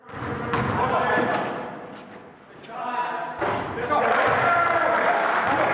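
Basketball bouncing on a hardwood gym floor amid players' voices, echoing in a large hall.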